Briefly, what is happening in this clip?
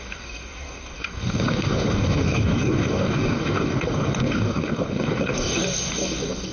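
A scuba diver breathing through a regulator underwater.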